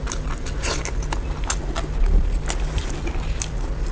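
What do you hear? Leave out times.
Close-miked eating of braised ribs: chewing with many small wet clicks and smacks. A few longer tearing sounds come as meat is pulled off the bone, and a low steady hum lies underneath.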